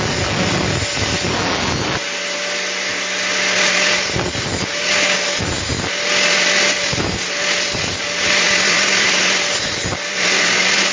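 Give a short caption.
An angle grinder, mounted in a vise as a makeshift bench grinder, switches on and runs with a steady whine. A steel knife blade is pressed against the spinning abrasive disc in two long grinding passes.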